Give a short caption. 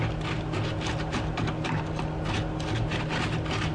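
Crushed activated carbon pellets rattling and clicking against each other and the 3D-printed plastic filter chamber as they are spread and settled by hand: a dense, irregular patter of small clicks, over a faint steady low hum.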